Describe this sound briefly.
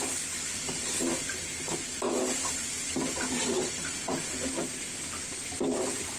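Spiced chicken and potatoes sizzling in oil in a metal pan on a gas burner, being fried down (bhuna) while a long metal utensil stirs them, scraping and knocking against the pan at irregular intervals.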